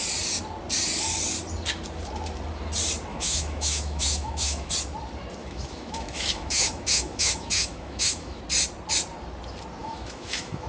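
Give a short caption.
Aerosol spray can of rubber coating paint (Carlas rubber film, a Plasti Dip-type paint) spraying a coat in many short hissing bursts.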